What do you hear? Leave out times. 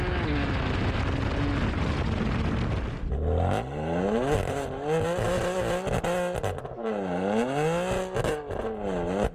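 BMW M3 F80's straight-piped twin-turbo inline-six going past hard with its pitch falling. After a brief cut it revs up and down again and again through a burnout, with the rear tyres spinning on tarmac.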